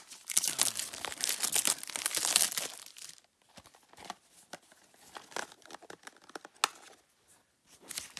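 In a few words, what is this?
plastic wrapper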